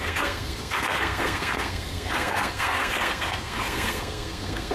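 A shop rag wiping a transmission clutch pack's bottom plate clean: a few short, irregular rubbing and scraping strokes, the strongest about a second in and again around the three-second mark.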